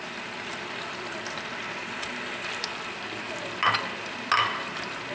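Chicken adobo sizzling steadily in its soy-vinegar sauce in a pan, with two sharp knocks a little under a second apart just past the middle as sliced red onions are dropped in.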